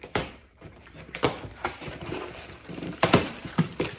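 Cardboard shipping box being pulled open by hand, its flaps scraping and cracking in irregular sharp snaps, loudest about three seconds in, with plastic air-pillow packing rustling inside.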